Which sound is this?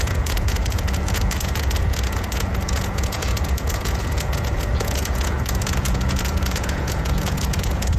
Sound effects > Natural elements and explosions
Static Snow
Recording of melting snow dripping off the roof of Neilson Library at Smith College in Northampton, MA. The melted snow was hitting a layer of snow on the ground, creating the static/popping noise. Recording taken with an iPhone.
winter, pop, crackle, static